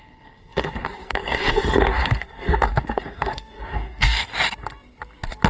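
Handling noise from a GoPro camera being moved and set in place: close rubbing and scraping against the mic, then a quick run of sharp knocks and clicks near the end.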